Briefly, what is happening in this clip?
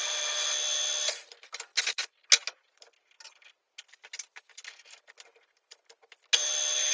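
Metal lathe drilling a steel rod with a twist drill fed from the tailstock: a steady machine whine with several high, thin tones.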